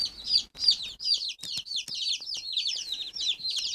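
A brooder of baby chicks peeping continuously: many short, high, falling peeps overlapping, several a second.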